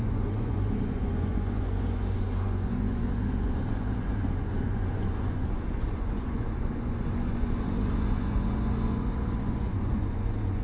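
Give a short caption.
Benelli TRK 502X's parallel-twin engine running while riding, its pitch stepping up and down with gear changes and throttle.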